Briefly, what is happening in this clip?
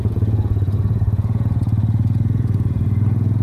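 Apollo 125cc dirt bike's small single-cylinder four-stroke engine running as it is ridden, repeatedly revving up and easing off.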